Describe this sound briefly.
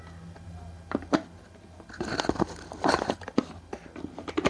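Foil inner seal on the mouth of a plastic supplement tub being picked at, peeled and torn off.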